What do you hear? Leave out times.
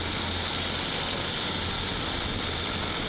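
Class 150 Sprinter diesel multiple unit pulling out under power.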